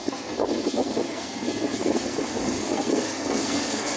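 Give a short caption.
EMD GR12 diesel locomotive passing close by, hauling empty coil-carrier flat wagons.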